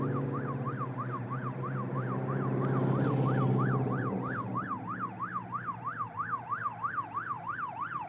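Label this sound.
siren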